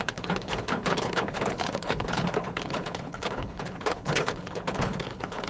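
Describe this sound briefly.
Steady rain from a thunderstorm, with a dense run of sharp, irregular raindrop hits.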